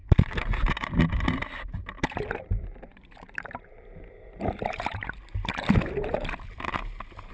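Water splashing and gurgling over a camera's microphone as it is dunked into the sea and pulled back out, turning muffled and duller for a second or two about two and a half seconds in while it is underwater.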